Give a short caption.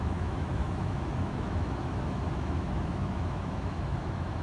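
Steady running noise heard inside a rubber-tyred Alstom NS-93 metro car travelling between stations: an even low rumble of tyres and traction gear with a hiss over it, holding level throughout.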